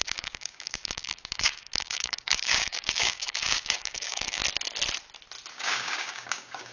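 Foil trading-card pack wrapper being torn open and crinkled: a dense crackling for about five seconds, then softer rustling.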